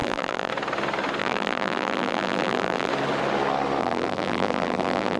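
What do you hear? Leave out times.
Helicopter holding a hover with a man cage slung below on a long line, its rotor and engine running at a steady drone.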